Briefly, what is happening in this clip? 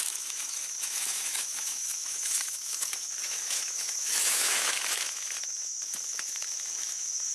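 Dry leaf litter crunching and rustling in irregular bursts as someone moves through it, over a continuous high-pitched insect buzz.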